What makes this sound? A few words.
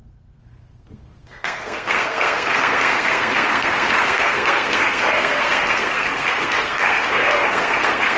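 audience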